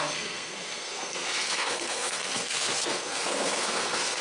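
Plastic packaging wrap crinkling and rustling as a wrapped bike rack arm is handled, after a single light knock near the start as a part is set down.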